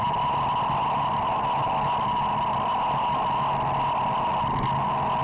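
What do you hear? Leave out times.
Vehicle driving on a highway, heard from inside the cab: a loud, steady high whine over a low engine hum.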